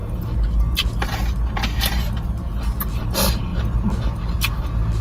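A person chewing a mouthful of takeout food, with scattered small clicks of mouth and fork sounds over a steady low hum.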